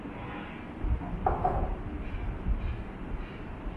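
Water pouring from a glass into a plastic bottle, with a few low bumps of handling and a brief brighter splash about one and a half seconds in, over steady room noise.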